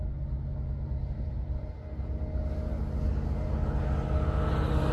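Canadian National SD75i and ES44AC diesel-electric freight locomotives approaching, their engines running with a low steady drone that grows louder, and a higher whine coming in over the second half.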